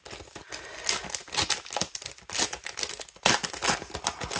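Plastic foil wrapper of a trading-card pack crinkling and tearing as it is peeled open by hand, in a run of irregular crackles.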